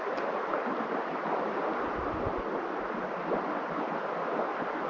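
Steady rush of a swollen river flowing past, an even hiss without a break.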